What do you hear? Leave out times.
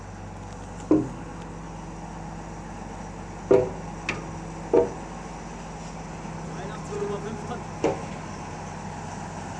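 Small DR class 102 diesel shunting locomotive running as it pushes a coupled electric locomotive, its engine drone growing steadily louder as it draws near.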